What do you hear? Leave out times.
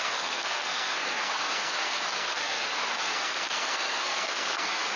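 Heavy rain falling steadily, an even hiss with scattered louder drops ticking now and then.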